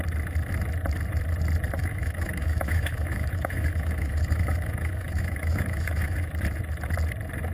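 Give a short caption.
Steady low rumble of wind and road vibration picked up by a GoPro camera on a bicycle rolling along a paved road.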